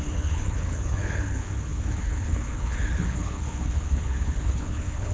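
Steady low rumble of outdoor background noise with a faint steady high hiss above it.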